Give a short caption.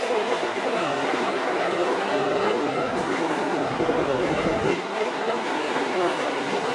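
New York City Subway Q train running on the rails.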